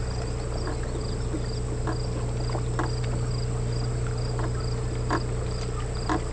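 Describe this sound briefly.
Insects chirping steadily: a continuous high trill with a rapid, evenly repeating high chirp over it. A steady low hum runs underneath, with scattered faint ticks.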